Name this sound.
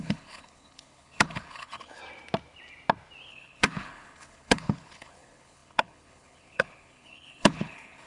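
axe batoning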